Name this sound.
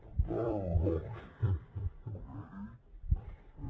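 voices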